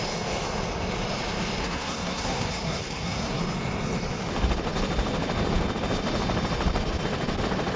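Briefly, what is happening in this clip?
Columbia 107-II Vertol tandem-rotor helicopter running its twin turboshaft engines with both rotors turning.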